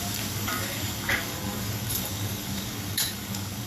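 Chopped onion frying in oil in a steel kadhai while a wooden spatula stirs it, with a few light knocks of the spatula on the pan and a sharper knock about three seconds in.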